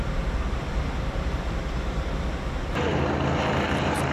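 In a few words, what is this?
siren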